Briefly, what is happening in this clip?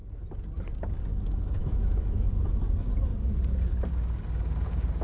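Open safari jeep driving across a wooden plank bridge.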